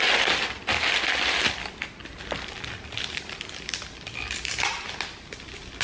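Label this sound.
packing paper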